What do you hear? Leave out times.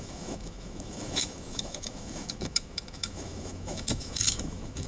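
Small plastic parts of a model tarped container clicking and tapping as they are handled and pulled apart: scattered sharp clicks, some in quick clusters.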